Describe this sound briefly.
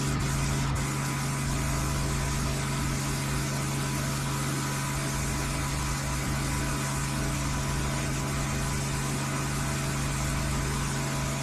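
Petrol pressure washer running steadily, its engine's low hum under the loud hiss of the water spray.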